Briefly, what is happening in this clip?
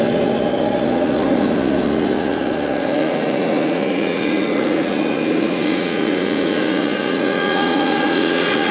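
Woodmaster thickness planer running steadily with a motor hum as its knives plane a rough black walnut board, with a hissing cutting noise.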